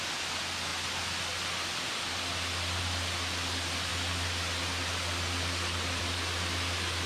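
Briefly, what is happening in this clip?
Waterfall splashing down over rock ledges: a steady rush that grows slowly louder as it is approached.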